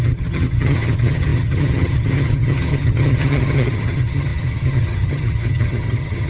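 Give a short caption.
A 2020 Honda Africa Twin's parallel-twin engine runs steadily at cruising speed, with a strong low engine note under wind rush.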